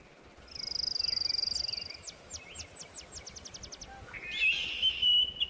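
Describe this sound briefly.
Songbirds singing.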